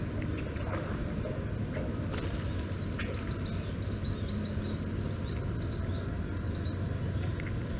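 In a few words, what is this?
bird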